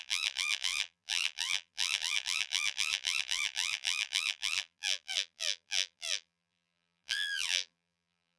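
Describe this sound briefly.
White-browed crake (tikusan) calls played as a lure recording.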